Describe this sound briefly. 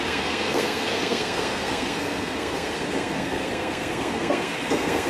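SNCF passenger coaches rolling past, a steady rumble of steel wheels on rail.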